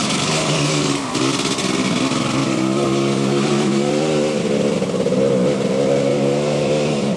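Enduro motorcycle engine revving hard as the bike ploughs through a water crossing, with water spraying. The engine note dips briefly about a second in, then climbs and wavers as the rider pulls through.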